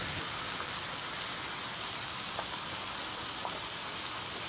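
Ribeye steaks frying in butter in a hot pan: a steady sizzling hiss with a few faint pops.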